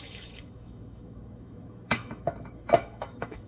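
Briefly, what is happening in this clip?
Warm water poured into a plastic bowl of flour and stirred in with a spatula.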